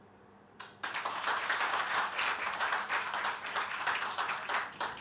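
Audience applauding, starting suddenly about half a second in as many hands clap together, then dying away just before the end.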